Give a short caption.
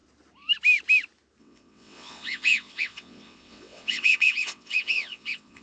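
A hand-blown goose call imitating Canada goose honks and clucks in short groups of two to four notes, called to draw in an approaching flock.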